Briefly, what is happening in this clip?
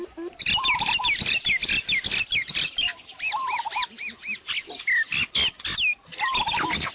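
Birds calling: many rapid, overlapping chirps and whistles repeating in quick runs.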